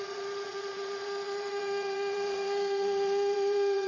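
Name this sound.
CNC router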